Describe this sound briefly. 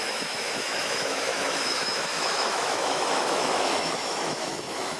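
Turboprop engines of a de Havilland Canada Twin Otter floatplane idling: a steady high whine over a constant rushing noise.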